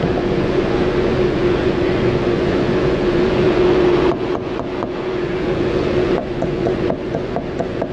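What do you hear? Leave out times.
Sharp taps of a screwdriver handle on an Infiniti G35's mass airflow sensor over a steady running hum.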